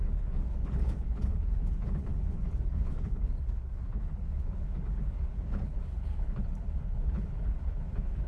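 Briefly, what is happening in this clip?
VAZ-2121 Niva's four-cylinder petrol engine running with a steady low rumble.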